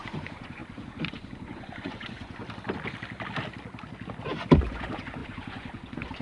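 Water lapping against the hull of a small wooden outrigger boat, with scattered small knocks and one louder thump about four and a half seconds in.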